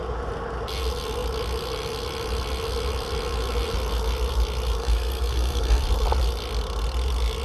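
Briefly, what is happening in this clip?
Road bike riding along, with steady wind rumble on the bike-mounted camera's microphone and a thin steady hum.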